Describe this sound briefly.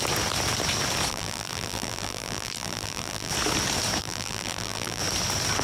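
Footsteps through wet leaf litter and flattened corn plants, with scattered light rustles and snaps, over a steady high-pitched insect drone.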